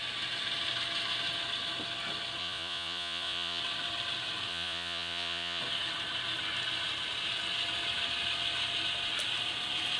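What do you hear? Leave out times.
HO scale Alco C425 model locomotive running under power: its sound decoder plays a diesel engine sound through the small onboard speaker, mixed with the whir of the model's motor and gears and its wheels on the rails.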